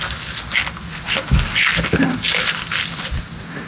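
Bicycle rolling slowly off grass onto a paved road: faint, irregular soft clicks and rustles from the bike and its tyres.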